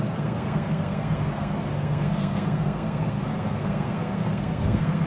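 Steady low mechanical hum over a constant rumble, with a few faint ticks.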